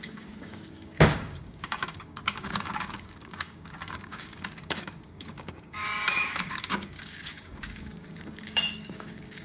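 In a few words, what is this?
fire alarm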